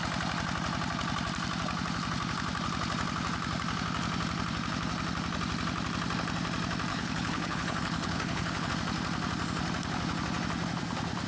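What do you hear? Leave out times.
Quick G1000 two-wheel hand tractor's single-cylinder diesel engine chugging steadily as it works the paddy, with fast, even firing pulses throughout.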